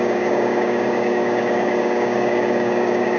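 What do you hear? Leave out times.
Mini lathe running: its motor and spindle give a steady whine made of several tones while a center drill in the tailstock chuck is fed into the spinning aluminum part.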